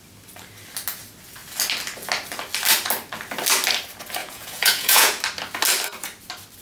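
A paper envelope being torn open and crinkled by hand, in a string of short rips and rustles.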